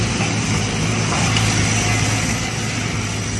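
Diesel engine of a Caterpillar hydraulic excavator running with a steady low drone as the machine works its boom and bucket, slowly fading toward the end.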